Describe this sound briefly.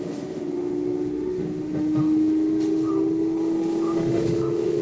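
Kintetsu 1026 series train's Hitachi GTO-VVVF traction inverter heard from inside the car: a motor tone that climbs slowly in pitch as the train gains speed.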